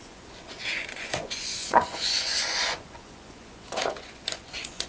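A page of a picture book being turned by hand: a faint papery swish lasting a couple of seconds, then a few soft taps and clicks as the page is laid flat.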